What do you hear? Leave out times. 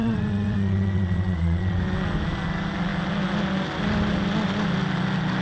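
Walkera QR X350 quadcopter's motors and propellers running in flight, heard from the onboard camera, with the pitch repeatedly rising and falling as the throttle changes.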